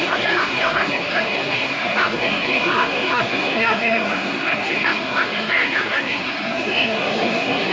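Steady, multi-toned mechanical hum of a gondola cable car station's drive machinery running the haul rope. Short, high, quickly bending chirps come and go over it.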